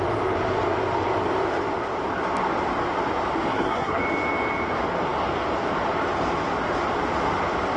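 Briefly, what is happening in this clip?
Articulated tram heard from inside the passenger saloon, running along its track.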